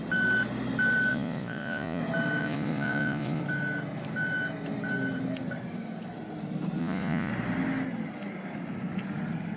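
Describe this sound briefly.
Komatsu WA500-6 wheel loader's six-cylinder diesel engine running, its pitch rising and falling as the machine manoeuvres.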